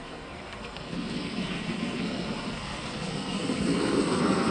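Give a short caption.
Bachmann USA Dock Tank OO gauge model locomotive running past on the track.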